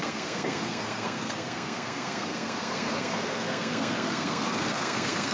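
Street traffic, with a double-decker bus driving past, a steady rumble that swells a little in the second half. A brief sharp click about half a second in.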